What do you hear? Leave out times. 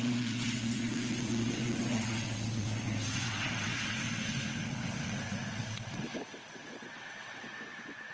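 ATR 72 twin-turboprop airliner taxiing with both engines running: a steady low propeller hum under a high turbine whine.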